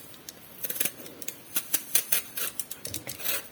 Sound effects > Other
Peeling Apples
Peeling an apple with an apple peeler
vegetable, apple, scraping, scrape, kitchen, peel, peeler, knife